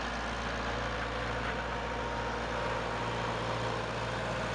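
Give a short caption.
Perkins A4.248 four-cylinder diesel of a 1994 Massey-Ferguson 50EX tractor running steadily.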